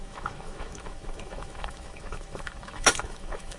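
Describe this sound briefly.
Close-miked eating sounds: chewing and slurping of chewy flat glass noodles and braised ox knee in spicy sauce. Many small wet mouth clicks run throughout.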